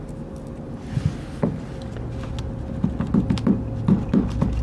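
Small sharp clicks and taps of a Mul-T-Lock 7x7 dimple lock's plug and pins being handled over a pin tray during disassembly: a single click about a second in, then about half a dozen in quick succession in the second half.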